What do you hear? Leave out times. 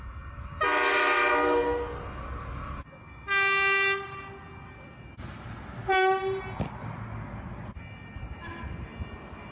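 Electric passenger train running past.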